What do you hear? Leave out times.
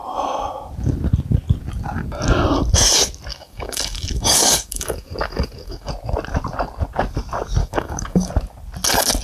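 Close-miked eating of saucy cream carbonara buldak stir-fried instant noodles: slurps and wet chewing smacks at irregular intervals.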